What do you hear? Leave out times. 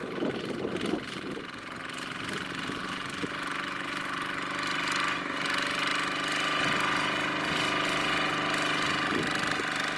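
Kubota RT140 single-cylinder diesel engine of a two-wheel power tiller running under load as it drags a loaded trailer through sticky mud.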